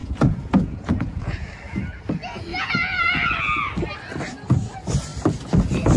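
A child's running footsteps, about three a second, with a high-pitched child's voice calling out in the distance around the middle.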